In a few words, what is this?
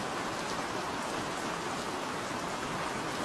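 rain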